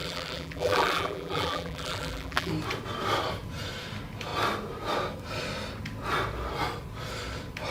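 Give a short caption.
A man breathing hard through a set of kettlebell swings.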